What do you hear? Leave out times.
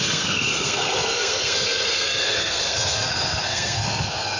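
Tongde 1/16-scale RC M60 tank driving over snow: a steady mechanical running noise from its drive and tracks, with a whine that rises and falls in pitch as the tank's speed changes and it turns.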